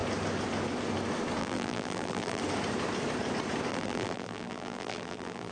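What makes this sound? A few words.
machinery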